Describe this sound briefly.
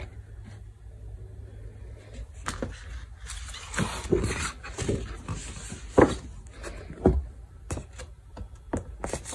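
Paper and card record sleeves rustling and scraping as a vinyl LP is slid out and handled, with scattered light taps and clicks.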